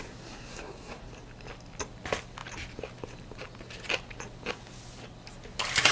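A person chewing a mouthful of street taco close to the microphone: soft, irregular wet clicks and smacks. Near the end comes a brief, louder rustling burst as the food on the plate is handled.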